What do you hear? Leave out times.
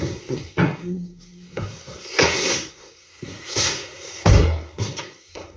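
Clacks and knocks of a hand working an old metal sliding bolt latch on a door and pulling the door open.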